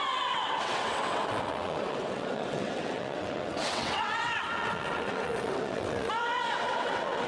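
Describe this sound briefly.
Taekwondo sparring in a hall full of voices: several short shouts and the sharp slaps and thuds of kicks landing on body protectors, over steady background chatter that echoes in the hall.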